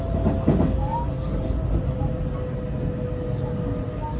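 Running noise inside a JR West 225 series motor car with a Toshiba IGBT VVVF inverter: steady rumble of wheels on rail with the inverter's steady whine over it, and a single knock under the car about two thirds of a second in.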